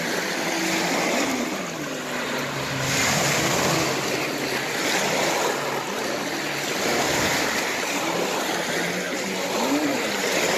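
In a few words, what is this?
waves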